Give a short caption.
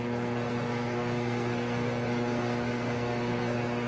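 Crankshaft grinder running, its stone wheel grinding the damaged, out-of-round rod journal of a Triumph 650 unit crankshaft, over a steady electric motor hum.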